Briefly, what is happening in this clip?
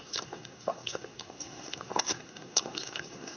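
Close-miked eating of fried chicken wings: wet chewing, crunching and irregular sharp mouth clicks. The meat is pulled from the bone with the fingers, the bone is sucked, and the fingers are licked.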